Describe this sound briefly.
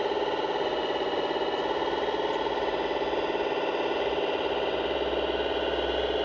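Steady mechanical hum of radio-controlled construction models at work, a tracked skid-steer loader's drive and hydraulics, with several pitches that drift slowly as the load changes. Deeper low rumbles swell in now and then.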